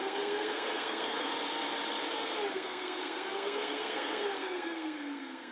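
Countertop blender motor running at high speed, blending a thick dressing of avocado, buttermilk and fresh herbs. The motor's pitch wavers, then drops as it winds down near the end; the mix is thick enough that the herbs need tamping down.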